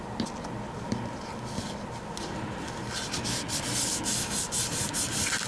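Fingers rubbing and pressing on cardstock, pressing down a freshly hot-glued paper layer so the glue sets. A few faint taps come first, then a quick run of scratchy rubbing strokes over the last two seconds or so.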